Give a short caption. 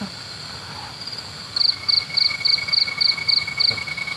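Night-time crickets.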